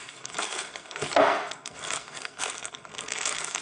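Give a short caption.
Plastic packing bag crinkling and blue tape being pulled loose as hands unwrap a model train tender from its foam insert.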